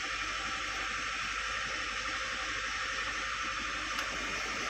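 Steady hissing noise with a low hum beneath it, unchanging throughout.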